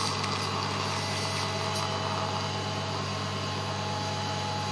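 Dental surgical suction aspirator running steadily, its tip in the patient's mouth drawing air and fluid: an even hiss over a steady motor hum.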